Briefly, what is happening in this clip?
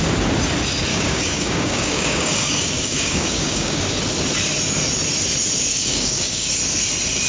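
Freight train's autorack cars rolling past at a level crossing, wheels clacking over the rail joints with high-pitched wheel squeal.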